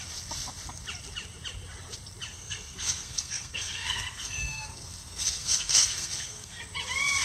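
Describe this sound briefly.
Free-range chickens scratching and foraging in dry leaves and twigs, a run of rustling crackles.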